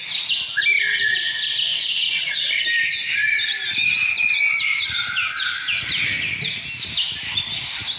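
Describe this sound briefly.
Many small birds chirping at once, a dense overlapping chorus of short high chirps with no break.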